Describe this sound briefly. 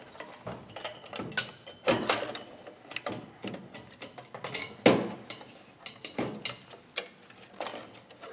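Metal clicks, knocks and rattles of an avionics box being taken apart on a steel workbench: the metal case and its cover plates are handled and set down, and small parts and tools clink. The noises come in irregular clusters.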